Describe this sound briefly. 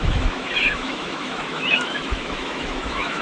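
A kitten mewing in four short, high calls over a steady background hiss, with a couple of low thumps.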